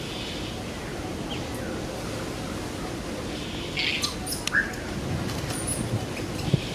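Steady outdoor background hiss with a few brief high chirps about three and a half to four and a half seconds in, and a couple of faint clicks near the end.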